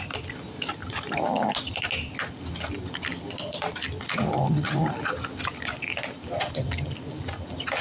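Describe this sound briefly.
Kittens crunching dry kibble from a tray: a faint, irregular run of small crunches and clicks.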